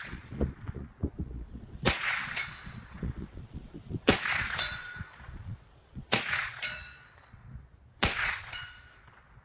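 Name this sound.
rifle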